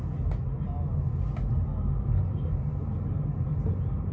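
Steady low rumble of the Stoosbahn funicular car running on its track, with two light clicks about half a second and one and a half seconds in.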